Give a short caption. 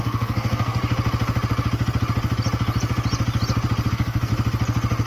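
Motorcycle engine running steadily at low speed, its exhaust beating evenly and fast.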